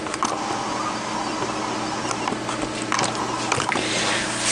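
Light, scattered clicks and taps of hard plastic toy parts being handled, a handful at irregular intervals, over a faint steady hum.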